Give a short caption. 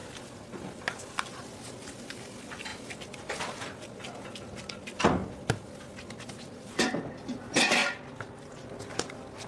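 Kitchen work sounds: scattered knocks and clinks on a stainless-steel worktable as dough is handled, over a steady hum.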